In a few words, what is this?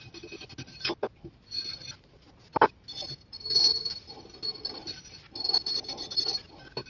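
wire brush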